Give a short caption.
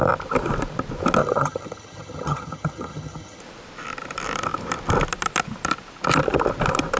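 Underwater sounds of spearfishing for European sea bass.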